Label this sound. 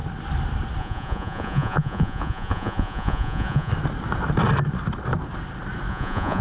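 wind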